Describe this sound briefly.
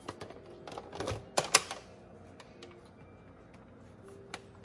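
Plastic clicks and knocks as a food processor's lid is fitted and locked onto the bowl.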